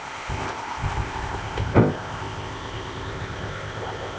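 Car engine idling steadily with a low rumble, with a single short knock about two seconds in.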